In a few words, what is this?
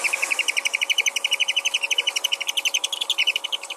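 chirping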